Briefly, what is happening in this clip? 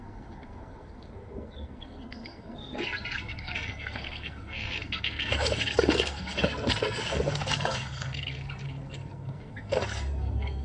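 A hooked fish splashing at the water's surface close to the bank as it is fought on a jig pole.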